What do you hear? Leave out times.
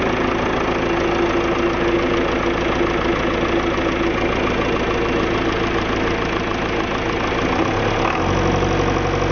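John Deere 2630's four-cylinder diesel engine running steadily.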